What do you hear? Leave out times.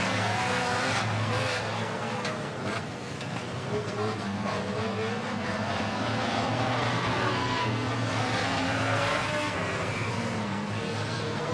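Engines of several vans in a banger race running and revving together, their pitch rising and falling as they race round the track.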